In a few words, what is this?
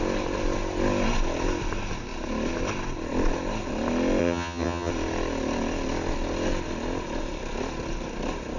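motorcycle engine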